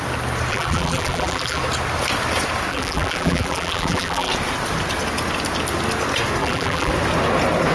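Pot-bellied pig eating from a plastic food bowl: irregular chewing clicks, several a second at times.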